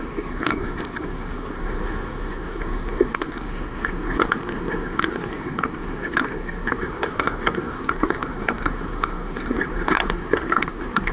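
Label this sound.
hail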